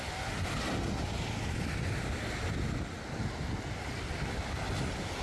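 Small waves washing onto a sandy beach, a steady surf hiss, with wind buffeting the microphone in a fluttering low rumble.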